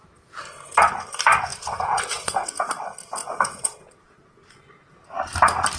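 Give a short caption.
Garlic cloves being crushed and ground on a flat stone slab with a hand-held grinding stone (Bengali sil-nora): rapid rasping strokes with sharp knocks of stone on stone and cracking cloves. It comes in two spells.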